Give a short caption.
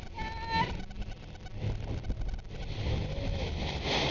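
Heavy rushing water from a large waterfall falls and sprays onto an open tour speedboat, over the boat's running engine.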